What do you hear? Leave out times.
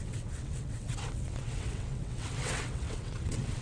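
Hands rubbing and kneading the skin and muscles of a man's neck.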